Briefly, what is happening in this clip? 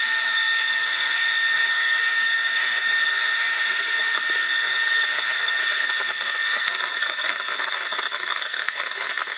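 Electric hot-air popcorn popper running: a steady fan whine and rush of hot air, with kernels popping and popcorn tumbling out of the chute.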